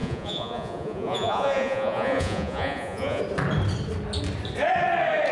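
A Faustball being struck and bouncing off the sports-hall floor in several sharp impacts, among players' shouts and calls, all echoing in a large hall.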